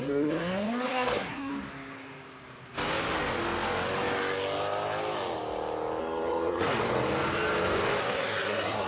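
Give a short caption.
High-performance car engines accelerating hard: the engine note climbs steeply, drops briefly and climbs again several times as the cars shift up through the gears.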